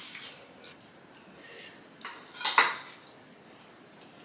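An eating utensil clinking and scraping against a dish a few times, with one sharp clatter a little under three seconds in.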